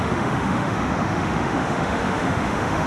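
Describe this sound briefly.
Steady city road traffic.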